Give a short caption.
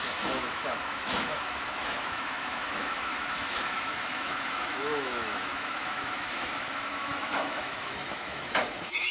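A steam-hauled train of passenger coaches rolling slowly past, arriving at a station.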